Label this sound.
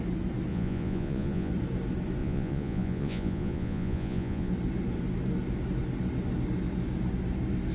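kitchen machinery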